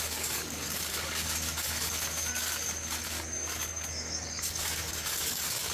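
Aluminium foil crinkling and rustling as it is folded around a fish, with a steady low hum underneath. The crinkling gets busier about four and a half seconds in.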